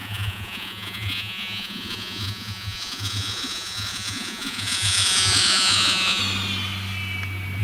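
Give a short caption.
Cappuccino all-fibreglass RC electric glider whining through the sky.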